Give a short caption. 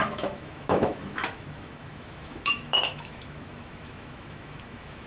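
Cutlery and dishes clinking.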